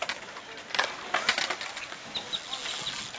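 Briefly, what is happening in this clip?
BMX bike riding on skate park ramps: scattered knocks and clacks of tires and frame hitting the ramps and concrete.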